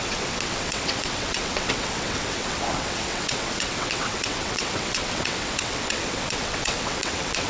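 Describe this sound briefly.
Fire-lighting strikes, a steel striker hitting a flint held in the hand to throw sparks onto tinder.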